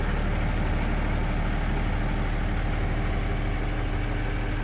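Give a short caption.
Ford F650's 6.7 Cummins diesel engine idling steadily, growing louder as the microphone nears the cab.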